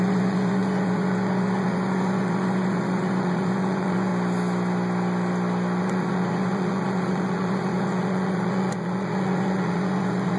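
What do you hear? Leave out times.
Aquarium filtration equipment running with a steady electrical hum over a soft hiss.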